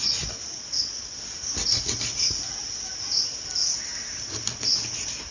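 A kitchen knife cutting soft soaked soya chunks on a wooden chopping board, giving scattered soft taps and thuds of the blade meeting the board. Behind it runs a steady high-pitched chirping that swells about once a second.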